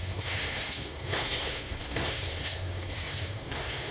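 Stuffed paratha sizzling in oil on a hot tawa over a high flame, with a slotted metal spatula pressing and scraping over it several times.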